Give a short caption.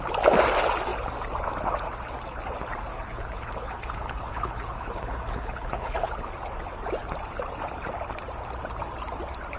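A crowd of fish thrashing and splashing at the surface of a pond in a feeding frenzy: a steady churning patter of many small splashes.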